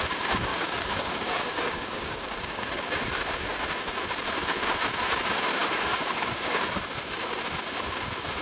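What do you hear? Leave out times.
Beach ambience: a steady wash of small waves breaking on the sand, with wind.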